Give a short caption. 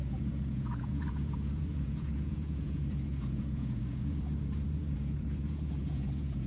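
Low, steady drone of heavy diesel machinery: a tracked horizontal wood grinder and the grapple-fitted excavator feeding it tree debris.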